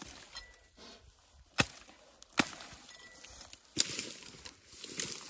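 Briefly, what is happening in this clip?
Dry branches and twigs crackling, snapping and rustling as they are bent, broken off and dragged through brush.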